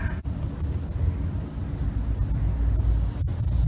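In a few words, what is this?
buzzing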